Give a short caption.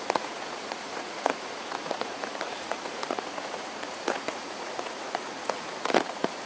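Steady rain falling, with frequent sharp taps of single drops close by, scattered irregularly.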